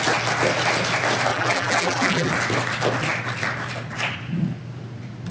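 Audience applauding, a dense patter of many hands clapping that dies away about four seconds in. A single knock comes shortly after.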